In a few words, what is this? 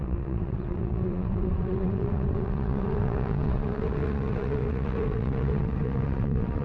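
wind noise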